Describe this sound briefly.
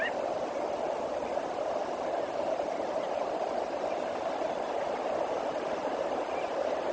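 Steady, even rushing of the Olifants River's flowing water.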